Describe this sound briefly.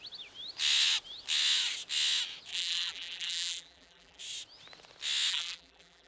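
Florida scrub-jays giving harsh, repeated scolding alarm calls while mobbing an indigo snake near their nest.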